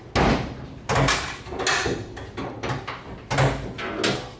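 Hood of a 1969 Ford F-250 pickup being unlatched and lifted: a run of metal clunks and rattles from the latch and hinges. The loudest clunks come about a third of a second in and again about three and a half seconds in.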